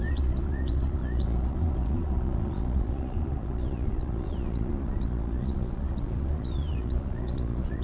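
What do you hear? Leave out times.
Birds calling from the riverbank.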